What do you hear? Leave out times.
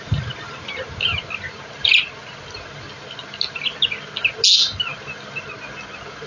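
A group of caged budgerigars chirping and chattering: a fast, irregular string of short high chirps.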